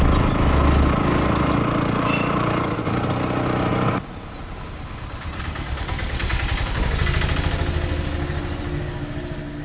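Auto-rickshaw engine running as the three-wheeler drives along a street, cut off abruptly about three and a half seconds in. A quieter engine hum follows, rising for a couple of seconds and then fading.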